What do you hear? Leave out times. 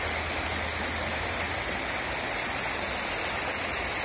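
Steady rush of a small forest waterfall, about six metres high, splashing down rock steps into a river.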